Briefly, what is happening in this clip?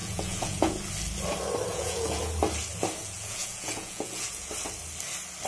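Wooden spatula scraping and tapping against a kadai, stirring onion-garlic-ginger masala paste mixed with curd as it fries in oil, with a light sizzle underneath.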